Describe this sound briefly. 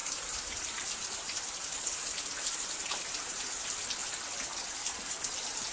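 Hail and rain falling in a storm: a steady hiss dotted with many small ticks of hailstones striking.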